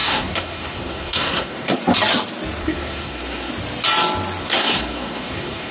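Spatula scraping and knocking against a pan, about nine irregular strokes, as mustard greens are stirred in a sizzling tauco and oyster-sauce sauce, with a steady sizzle underneath.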